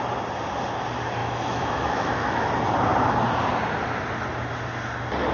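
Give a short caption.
John Deere 2058 combine harvester's diesel engine and threshing machinery running steadily while it cuts wheat.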